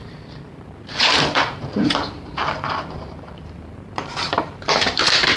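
Thin clear PET bottle plastic crackling and crinkling as it is handled and shifted, in several short bursts, the loudest about a second in.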